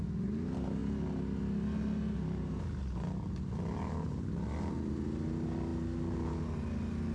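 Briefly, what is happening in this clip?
Can-Am ATV engine running hard while riding, its pitch climbing and dropping again and again as the throttle is worked.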